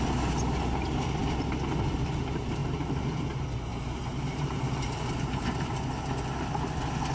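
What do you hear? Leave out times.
Bulldozer's diesel engine running continuously at work, a steady low drone that swells and eases slightly with load.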